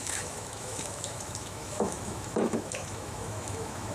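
Battered onion rings frying in a skillet of hot oil, a steady sizzle with scattered small crackles. Two sharp knocks come about two and two and a half seconds in.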